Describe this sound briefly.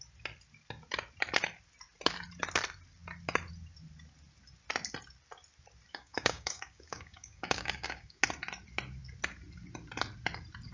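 Stray tabby cat chewing small pieces of cooked veal: an irregular run of quick clicks and smacks.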